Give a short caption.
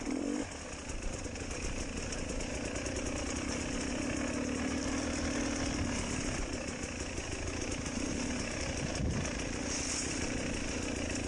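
GasGas hard enduro motorcycle engine revving up and down in repeated short bursts as it is ridden, with a few sharp knocks.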